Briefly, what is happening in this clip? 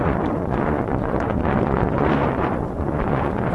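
Wind buffeting the microphone of a camera on a moving mountain bike, growing louder as the bike picks up speed, with the bike rattling and knocking over the rough track.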